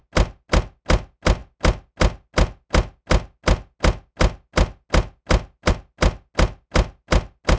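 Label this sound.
car door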